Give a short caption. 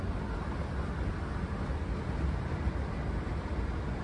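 Cabin of a Northern Class 150 diesel multiple unit under way: steady low rumble of its underfloor Cummins diesel engines and the wheels on the rails.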